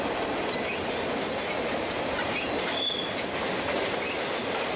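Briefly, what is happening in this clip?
Freight cars of a passing Norfolk Southern freight train rolling by close up: a steady loud rumble and rattle of steel wheels on rail, with occasional brief high wheel squeals.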